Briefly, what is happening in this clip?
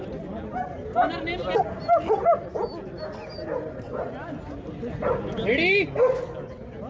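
Dog barking in short runs of quick yaps, a few at a time, with people talking in the background.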